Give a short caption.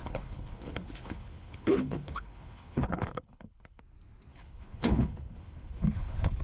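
Handling noise at the back of a Jeep Wrangler TJ: a string of irregular knocks, clicks and rustles as the fabric soft top and its clear vinyl rear window are lifted and moved, over a low rumble that comes and goes.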